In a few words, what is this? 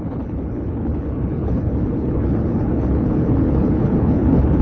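car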